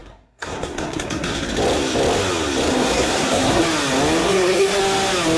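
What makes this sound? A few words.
chainsaw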